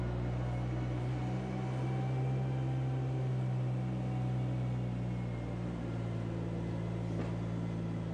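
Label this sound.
tractor engine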